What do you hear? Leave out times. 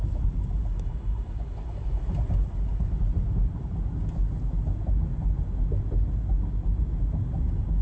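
Steady low rumble of a car driving at speed, heard from inside the cabin: road and engine noise with no distinct events.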